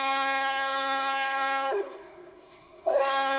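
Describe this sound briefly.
A diesel locomotive's Leslie RS-5T five-chime air horn sounds the grade-crossing signal as a chord: long, long, short, long. After the last blast the locomotive and its train run past close by.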